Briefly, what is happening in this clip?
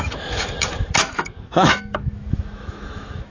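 Screwdriver clicking and scraping against the metal of a Briggs & Stratton 208 cc OHV snowblower engine: a run of irregular clicks and knocks.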